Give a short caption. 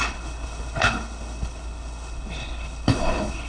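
Kitchen handling noises around a stainless steel kettle: a few short clicks and knocks.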